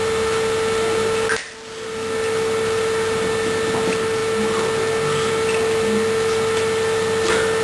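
A steady electrical tone just under 500 Hz with fainter higher tones over a bed of hiss. About a second in, a click is followed by a brief drop in level before the tone returns, and there are a few faint clicks near the end.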